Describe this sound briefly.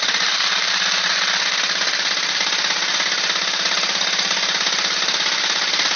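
Cordless drill spinning a homemade magnet flywheel mechanism, running steadily.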